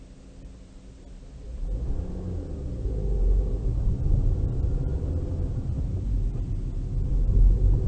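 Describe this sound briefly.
Low rumble of a car's engine and tyres heard from inside the cabin.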